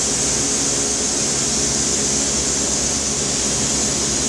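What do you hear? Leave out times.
Boeing B-29 Superfortress's four Wright R-3350 radial engines and propellers running in flight, heard inside the cabin as a steady drone with a low hum.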